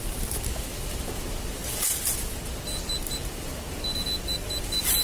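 Handheld pinpointer probe giving short, rapid high beeps for about a second and a half near the end, the sign of a metal target close to its tip in the dig hole. A sharp click sounds about two seconds in.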